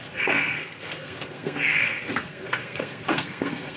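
A wooden spatula scraping and knocking in a nonstick pan as it stirs a thick coconut-and-khoa filling, giving several sharp clicks. A bird calls twice in the background, about a second and a half apart.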